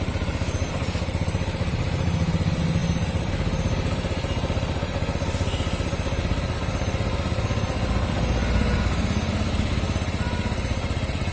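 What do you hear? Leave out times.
Yamaha Enticer's single-cylinder four-stroke engine running on a Honda CG125 carburettor fitted in place of the stock one.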